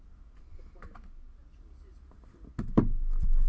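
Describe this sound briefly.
Trading-card pack being handled at the table.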